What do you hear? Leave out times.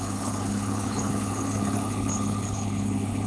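Caterpillar D6R XL bulldozer's diesel engine running steadily while it works.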